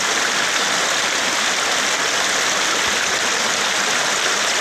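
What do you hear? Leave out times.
Steady rushing and babbling of the shallow Trebišnjica river running over stones.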